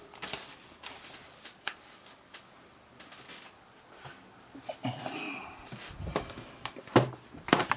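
Paper and book handling on a desk: scattered rustles and light taps as a magazine is slid away, then a couple of louder knocks near the end as a softcover colouring book is laid down.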